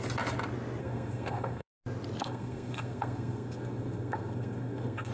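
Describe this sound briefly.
Light clicks, taps and rustles of stiff paper-and-card toy pieces being handled and set into a folded-paper room, over a steady low hum.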